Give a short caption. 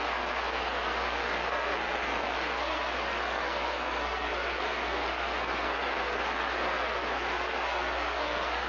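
CB radio receiver static with the squelch open.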